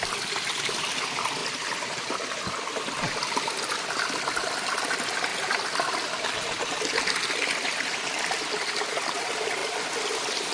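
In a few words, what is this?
stream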